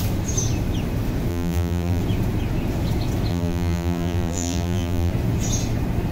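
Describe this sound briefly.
Small birds chirping.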